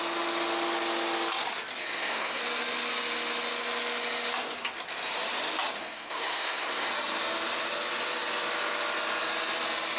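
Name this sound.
electric motor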